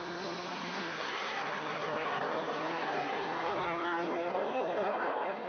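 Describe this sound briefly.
Mitsubishi Lancer Evo X hill-climb race cars at full throttle, their turbocharged four-cylinder engines revving up and dropping back through gear changes as they pass. Several passes follow one another, each starting abruptly.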